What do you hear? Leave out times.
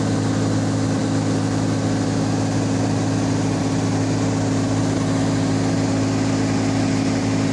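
Small airplane's engine and propeller running at a steady cruise, a constant loud drone with a deep hum, heard from inside the cabin.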